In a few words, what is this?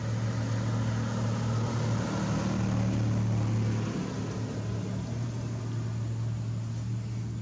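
engine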